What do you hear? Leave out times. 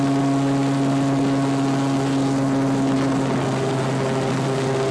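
Airboat engine and propeller running steadily.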